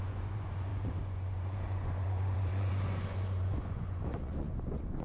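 Shuttle bus passing close by: a steady low engine hum and rush of air that build to a peak and cut off abruptly about three seconds in.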